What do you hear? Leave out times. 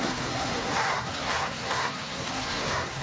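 Scania 112 truck's diesel engine running steadily, freshly restarted after fuel starvation had stalled it.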